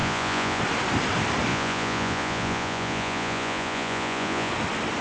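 Ocean surf breaking and washing over shoreline rocks: a steady rushing noise.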